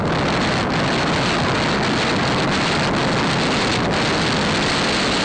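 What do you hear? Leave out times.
Loud, steady wind rushing over the microphone of a camera mounted on a bicycle moving at about 39 km/h, mixed with tyre noise on a wet road.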